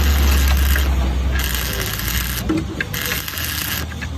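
Stick (arc) welding on a steel truck chassis rail: the arc crackles and sizzles, breaking off briefly a few times as the rod is worked. A strong low hum sits under it through the first half.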